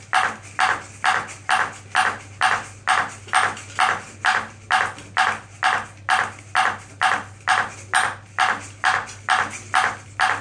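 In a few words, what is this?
ping pong ball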